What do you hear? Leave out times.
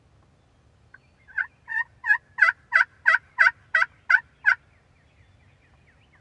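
Wild turkey calling.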